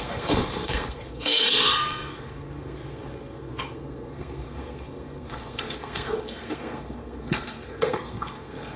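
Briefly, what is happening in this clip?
Stainless-steel dog bowls clinking and rattling with dry dog food, in several separate bursts.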